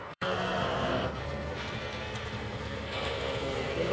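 Truck engine running while a truck-mounted hydraulic loader crane lifts felled pine logs onto the bed, a steady mechanical drone with a higher whine. It starts abruptly just after the beginning and is loudest for about the first second.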